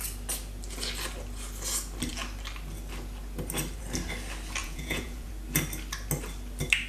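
Metal fork clicking and scraping against a ceramic salad bowl as salad is picked up, with chewing of a mouthful of salad. The clicks come irregularly, several of them, with a cluster in the second half.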